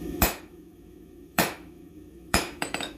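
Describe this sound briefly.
Hand hammer striking a red-hot steel bar on an anvil.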